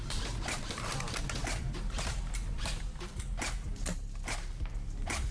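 Airsoft guns firing: a run of sharp snapping shots at uneven intervals, roughly two or three a second. Some are louder and closer than others, with the loudest about three and a half seconds in.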